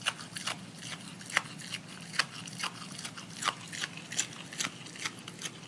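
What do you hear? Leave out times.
Virginia opossum chewing broccoli with its mouth open.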